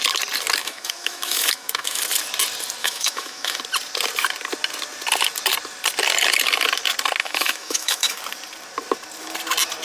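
A cardboard box being opened and unpacked by hand: cardboard lids and inserts sliding and scraping, plastic bags and wrapping crinkling, with scattered small taps and clicks. The handling comes in irregular bursts, loudest a little after halfway through.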